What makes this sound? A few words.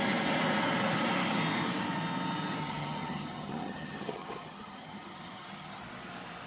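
robot vacuum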